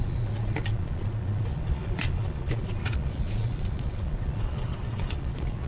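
Trading cards being handled and flipped through by hand, giving a few short sharp clicks and snaps, over a steady low hum.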